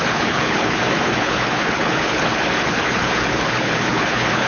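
Oil-based colored pencil shading a swatch on sketchbook paper: a steady, soft scratching of the lead on the page.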